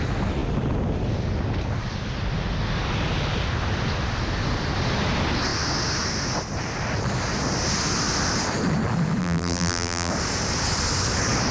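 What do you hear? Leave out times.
Freefall airflow blasting over the skydiver's camera microphone: a loud, steady wind roar.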